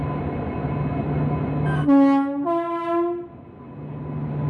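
Train horn sounding two blasts in quick succession, a lower note then a higher note, each about half a second long. A steady low hum and crowd noise run underneath.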